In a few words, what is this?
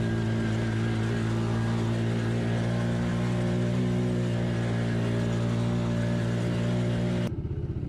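UTV engine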